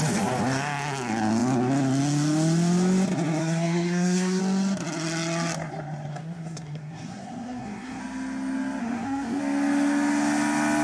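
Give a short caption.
Rally cars at full throttle on a tarmac stage, several in turn: each engine revs up through the gears, drops off sharply for the corners and pulls hard again, its pitch climbing and falling many times.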